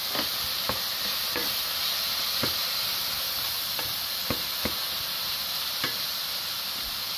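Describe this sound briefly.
Sliced mushrooms and onion sizzling in oil and melting margarine in a hot skillet, stirred with a wooden spoon that knocks against the pan about a dozen times.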